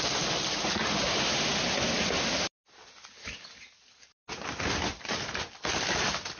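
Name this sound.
rustling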